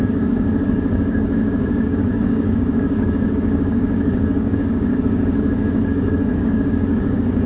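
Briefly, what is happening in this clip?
Steady mechanical hum with a thin, faint high whine, unchanging throughout, like a machine running near the microphone; no speech.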